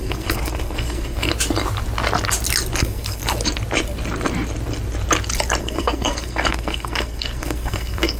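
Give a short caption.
A person chewing a mouthful of soft bread close to the microphone, with a steady run of small, irregular wet mouth clicks and crackles.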